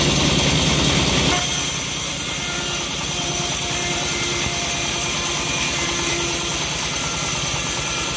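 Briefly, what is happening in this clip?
Home-built bandsaw mill running steadily while sawing hard jowar (johar) timber as a slab is pushed through the blade.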